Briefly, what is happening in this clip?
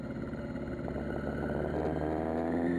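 Motorcycle engine riding through the gears: the pitch climbs as it accelerates and drops at each shift, with steadier cruising stretches between.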